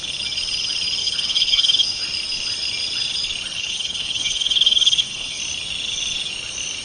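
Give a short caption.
Background chorus of insects chirping.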